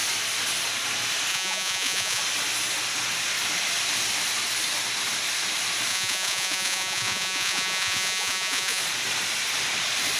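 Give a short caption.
Automatic double-port infusion cap assembly machine running: a steady, loud, even hiss from its pneumatic stations and vibratory bowl feeders.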